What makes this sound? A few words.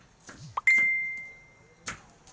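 knife chopping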